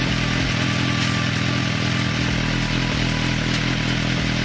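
2022 Suzuki GSX-R1000R's inline-four engine idling steadily just after starting up, its first run with a freshly installed Dynojet Power Commander 5 fuel module.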